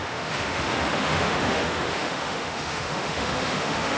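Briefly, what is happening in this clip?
Ocean surf.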